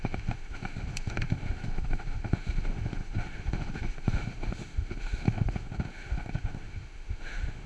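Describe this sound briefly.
Mountain bike riding over a rough dirt and gravel trail: tyres crunching and the bike rattling and knocking irregularly over the bumps.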